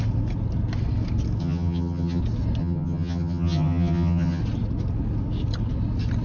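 Steady hum of a car's air conditioning with the engine running, under crinkling paper food wrappers and chewing. A short hummed "mmm" comes about three and a half seconds in.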